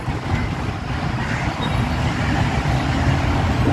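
Steady low rumble of a bus engine with road noise, heard from inside the cabin as it rolls slowly.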